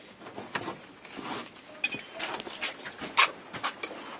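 Scattered clicks and knocks of metal tools and door hardware being handled, with three sharper knocks in the second half over a low rustle.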